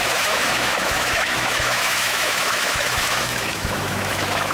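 Water rushing and splashing along a slowly moving boat's hull and around a sailfish held alongside by its bill, with a low engine hum underneath. The rush eases slightly about two thirds of the way through.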